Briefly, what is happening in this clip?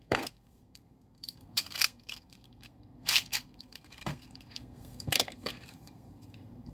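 Beyblade Burst spinning tops battling in a plastic stadium.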